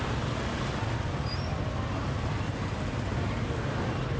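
Steady low rumble of street traffic with general market background noise.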